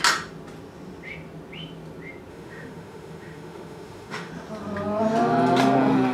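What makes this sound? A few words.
human voice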